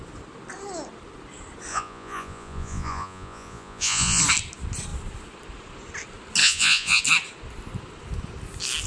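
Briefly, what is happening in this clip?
A baby babbling and giggling in short, separate bursts.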